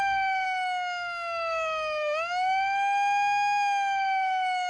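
Handheld megaphone's built-in siren wailing loudly: a tone that sags slowly in pitch, sweeps back up about two and a half seconds in, then sags again.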